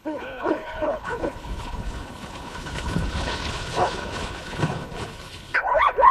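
Team of harnessed sled dogs yipping and barking: a short run of yelps just under half a second in, then a steady hiss, then a dense volley of excited yelps that cuts off suddenly near the end.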